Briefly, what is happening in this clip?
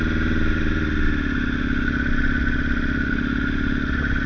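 Honda CBR1000RR's inline-four engine running under way.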